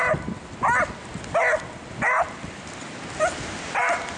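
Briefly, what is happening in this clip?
Beagles baying while running a rabbit.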